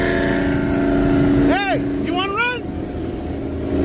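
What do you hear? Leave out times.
Supercharged 5.8 L V8 of a 2014 Shelby GT500 heard from inside the cabin while cruising, with road and wind noise.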